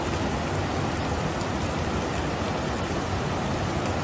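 Muddy floodwater rushing down a street between houses, a steady rush of water mixed with falling rain.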